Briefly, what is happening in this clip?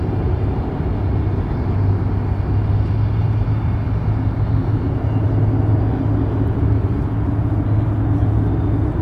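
Electric pedestal fan running steadily close by: a low motor hum with a whoosh of moving air.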